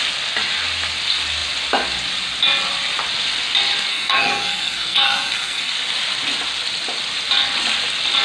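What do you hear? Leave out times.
Chillies, shallots, garlic and tomato sizzling in hot oil in a wok, with a spatula stirring and knocking against the wok in repeated sharp strikes that ring briefly. The chillies and shallots are nearly cooked, the base for sambal belacan.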